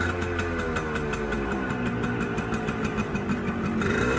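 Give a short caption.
Suzuki AX100 motorcycle's small single-cylinder two-stroke engine running as the bike is ridden slowly, its revs rising and falling throughout.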